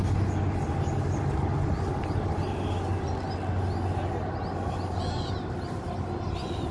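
Outdoor park ambience: birds chirping and calling here and there over a steady low rumble of city traffic.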